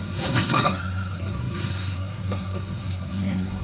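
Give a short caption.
A steady low hum with scattered sharp clicks and knocks of a frying pan and utensils being handled on a gas stove.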